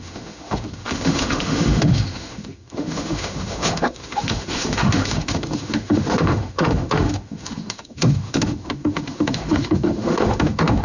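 Wire-mesh fish trap being handled over a wooden boat: irregular knocks, thuds and rattles of the mesh and frame against the hull.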